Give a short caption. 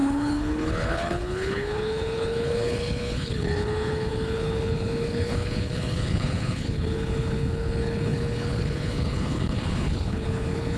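Kawasaki Ninja ZX6R inline-four engine running under way, heard from the rider's seat with wind rush over the microphone.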